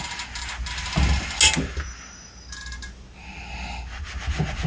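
Steam iron held down on iron-on interfacing, with faint rubbing and handling noise against the fabric and one sharp click a little under one and a half seconds in.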